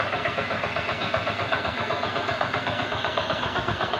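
Hand tractor (power tiller) engine running steadily, with an even, quick pulsing beat.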